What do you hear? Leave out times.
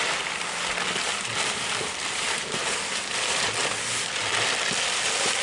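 A large plastic sheet crinkling and rustling as it is rubbed and draped over a horse's back and legs, in irregular swells.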